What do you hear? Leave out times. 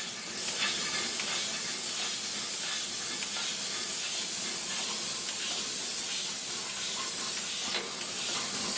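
Glass-bottle beer and soft-drink filling and capping line running: a steady hiss with a rapid, regular run of light clicks and glass clinks.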